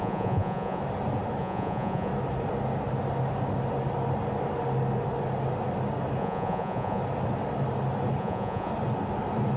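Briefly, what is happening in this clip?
Steady running noise of a JR Hokkaido limited express electric train at speed, heard inside the passenger cabin: a constant low rumble and hum.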